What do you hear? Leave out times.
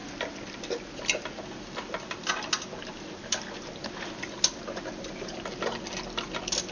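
German shepherd and Russian toy terrier eating from bowls on a raised stand: irregular small clicks and crunches of chewing and of the bowls being knocked, over a steady low hum.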